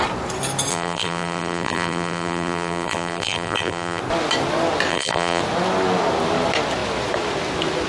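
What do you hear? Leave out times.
Metal fork and serving utensils clinking and scraping against a metal serving platter and plate: a scattered series of short sharp clicks.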